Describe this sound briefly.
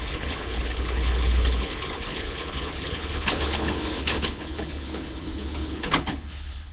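Canon TS5120 inkjet printer's mechanism running as it starts a print job.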